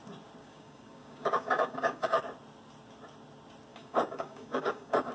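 Kitchen knife knocking on a plastic cutting board as raw chicken breast is cut into pieces, in two short clusters of knocks, about a second in and again about three and a half seconds in.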